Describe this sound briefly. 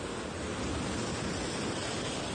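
Steady wash of sea surf on the shore, swelling gently now and then.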